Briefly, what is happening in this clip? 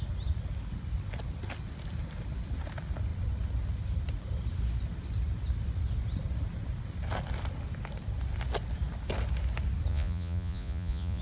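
Insects singing in a steady, high-pitched chorus, with a few faint clicks and a low rumble underneath.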